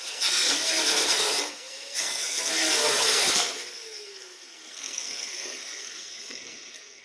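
Handheld power tool worked against the metal exhaust pipe in two loud bursts of about a second and a half each, then spinning down with a falling whine and running on more quietly before fading out.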